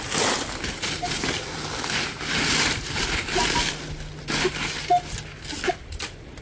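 Dry leaf litter crunching and rustling in irregular bursts as a metal detector's search coil is swept through it and feet step on it, with a few faint short tones. The crunching eases off in the last second or so.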